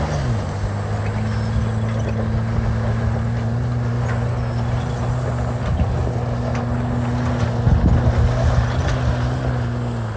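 Chevrolet Colorado ZR2 Bison pickup's engine pulling steadily in four-low as it crawls up a steep slope, with tyres crackling over loose gravel and dirt. The engine note swells briefly at the start, a louder low rumble comes about seven and a half seconds in, and the engine note fades away near the end.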